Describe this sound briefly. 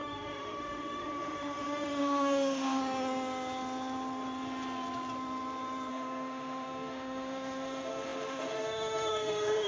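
Radio-controlled speedboats running flat out: a steady high motor whine with several pitches at once.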